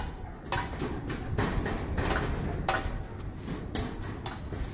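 Scattered short knocks and clinks, irregularly spaced about one every half second to a second, some ringing briefly, over a steady low rumble.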